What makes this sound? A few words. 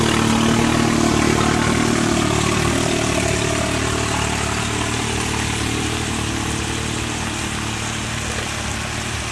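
engine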